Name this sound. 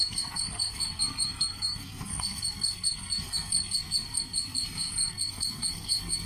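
bird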